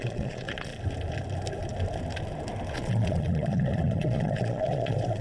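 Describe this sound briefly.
Underwater sound from a diving camera.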